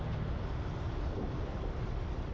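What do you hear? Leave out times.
Honda Super Cub C125's single-cylinder four-stroke engine running under way, its note rising and falling several times as the bike speeds up and shifts.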